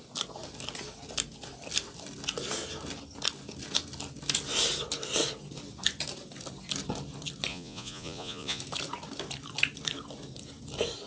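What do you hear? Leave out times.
Close-miked chewing and biting of food, with many sharp, irregular crunches throughout.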